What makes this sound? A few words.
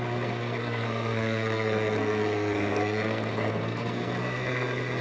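kart engine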